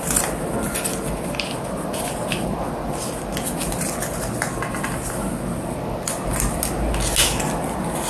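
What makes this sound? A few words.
paper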